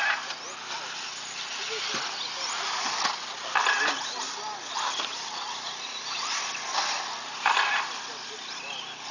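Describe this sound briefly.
1/10-scale four-wheel-drive electric RC cars racing, their motors whining and repeatedly rising and falling in pitch as they speed up and slow down through the corners.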